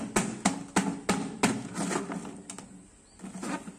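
A hand striking and punching through a thin crinkly metallic foil sheet: a run of sharp crackling knocks, about three a second for the first two seconds, then weaker crackling and tearing of the foil.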